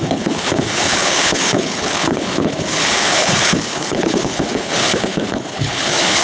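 Aerial fireworks going off: clusters of rapid, crackling pops, with stretches of hiss between them.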